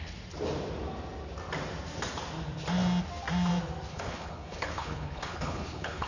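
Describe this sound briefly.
Table tennis rally: the ball clicking off the paddles and bouncing on the table.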